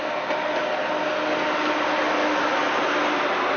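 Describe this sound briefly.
Class 68 diesel-electric locomotive, with its Caterpillar V16 engine, approaching and passing close by with a train of coaches, growing steadily louder.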